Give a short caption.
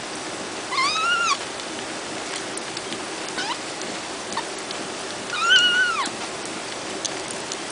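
Newborn kittens mewing while they jostle at their mother's teats: about six short, high-pitched cries that rise and fall.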